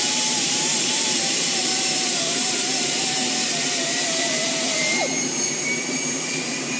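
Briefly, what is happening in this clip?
Bell 206 JetRanger's Allison 250 turboshaft starting up: a loud, steady turbine hiss with whining tones that climb slowly in pitch.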